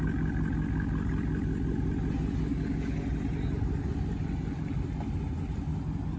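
Dodge Charger's 3.6 L V6 idling with a steady, deep exhaust rumble through its aftermarket exhaust setup.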